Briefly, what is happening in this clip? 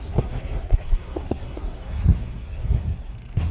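BMX bike rolling fast over a dirt trail.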